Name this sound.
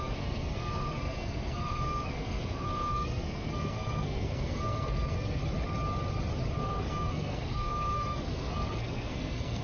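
reversing alarm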